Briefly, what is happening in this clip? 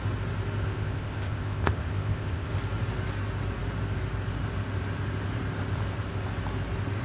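Steady low machine hum.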